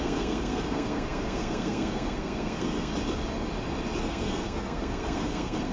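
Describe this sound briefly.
Freight train of covered hopper cars rolling past close by: a steady, loud rumble of steel wheels on the rails.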